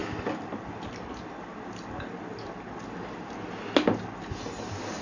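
Close-up wet chewing and biting of a mouthful of rice, dal and goat meat, with small scattered clicks and one sharp click about three and a half seconds in.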